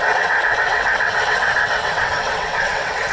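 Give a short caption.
Two sound-equipped model steam locomotives, a Bachmann GS4 and a Bachmann Niagara, running steadily: the steam sound from their DCC sound decoders through small onboard speakers, mixed with the rattle of wheels rolling on the track.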